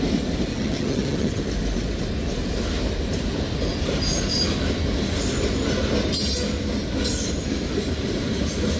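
Mixed freight train of boxcars and tank cars rolling past, giving a steady low rumble of steel wheels on rail, with a few brief high wheel squeals over the second half.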